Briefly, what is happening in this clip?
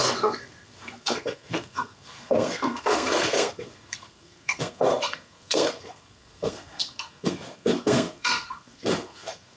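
A spoon knocking and scraping against a mixing bowl as powdered sugar is scooped in and stirred into butter by hand, in short irregular clicks and clunks.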